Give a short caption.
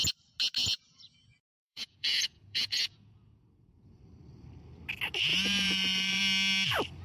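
Caged black francolin calling: three runs of short, loud notes in quick succession, over faint chirping of small birds.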